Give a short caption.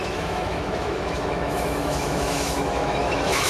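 Empty coal train's hopper cars rolling past with wheel squeal over a steady rumble.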